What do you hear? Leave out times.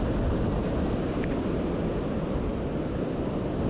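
Ocean surf washing onto the beach, a steady rush with no breaks, with some wind noise on the microphone.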